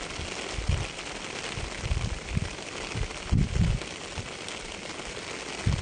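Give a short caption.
Steady hiss of falling rain, with occasional low thumps.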